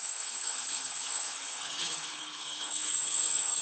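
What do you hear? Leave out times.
Small home-built quadcopter's four electric motors and propellers spinning, a steady whirring with a thin high whine.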